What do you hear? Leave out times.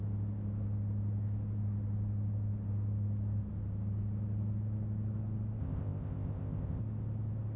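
Boat motor running at steady revs, its pitch shifting abruptly up or down a few times, under steady wind and water noise.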